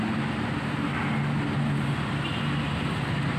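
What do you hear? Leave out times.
Compressor-fed paint spray gun spraying oil paint onto a wall.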